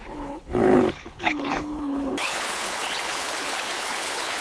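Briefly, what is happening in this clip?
Greater one-horned rhinoceros calling.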